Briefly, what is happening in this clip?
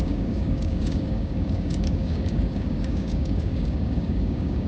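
Steady low rumble of jet airliner cabin noise from the engines and rushing air, with a faint steady hum above it.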